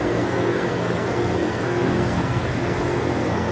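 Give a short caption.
Steady mechanical hum with an even hiss and a few faint steady tones.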